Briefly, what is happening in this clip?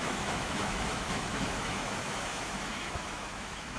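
Side paddle wheel of the steam paddle steamer PS Melbourne churning the river water as she steams past.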